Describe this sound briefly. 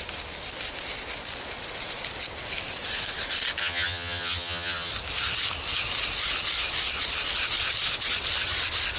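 Dry clematis bark being rubbed, torn and crumpled by hand into tinder: a run of rustling, crackling and tearing with scattered sharp ticks.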